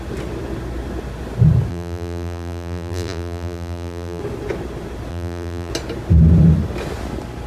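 Steady low hum broken by two loud, dull thumps, one about two seconds in and a longer one near the end, with two sharp clicks between them; the thumps sound like the noises the guard takes for someone on the stairs.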